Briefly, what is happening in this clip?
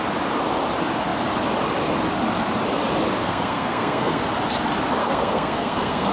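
Steady traffic noise from cars on a city street, an even wash of sound with no single vehicle standing out.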